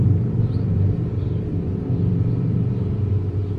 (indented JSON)
{
  "title": "Honey Hive, Bentonville, Arkansas, USA - Honey Hive",
  "date": "2022-04-23 11:31:00",
  "description": "Construction as heard outside the Honey Hive.",
  "latitude": "36.38",
  "longitude": "-94.21",
  "altitude": "393",
  "timezone": "America/Chicago"
}